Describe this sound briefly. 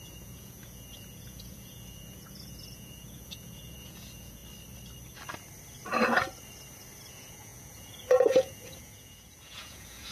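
Insects chirping in a steady, pulsing chorus, with scattered sharp knocks and short rustles of things being handled close by.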